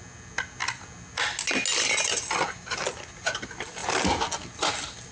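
Sheet-metal roof flashing being handled and fitted by hand: scattered light metallic clicks and crinkling, busiest about one and a half seconds in, with a few single clicks after.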